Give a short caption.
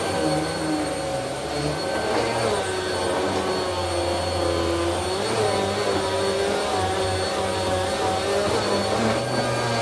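Upright vacuum cleaner running on carpet, its motor tone wavering up and down as it is pushed back and forth, with a few faint clicks.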